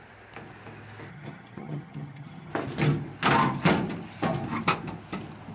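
Several loud metal knocks and rattles, bunched about two and a half to five seconds in, from handling the sheet-metal engine side panel of a Case 580D backhoe.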